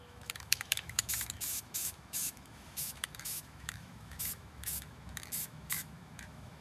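Aerosol spray paint can sprayed in a rapid series of short hissing bursts, stopping shortly before the end.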